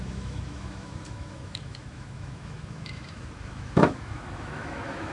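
Low, steady background rumble with a few faint ticks, broken by one sharp knock about four seconds in.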